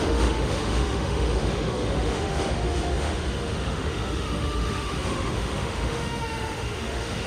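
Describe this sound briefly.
A New York City subway train, a Queens-bound F, pulling into an underground station.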